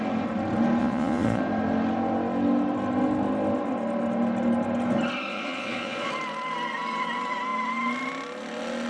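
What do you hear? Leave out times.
Big-block V8 muscle-car engines at a drag strip: the 1970 Dodge Challenger's 440 Six Pack held at high revs through a burnout with tyre squeal.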